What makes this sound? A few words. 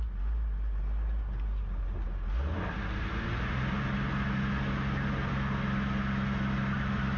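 diesel engine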